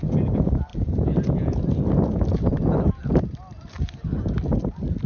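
Indistinct chatter of a group of people over a rough, irregular low rumble.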